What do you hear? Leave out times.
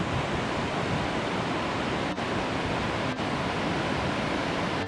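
Langfossen waterfall cascading down bare rock and pouring into the fjord: a loud, steady rush of white water.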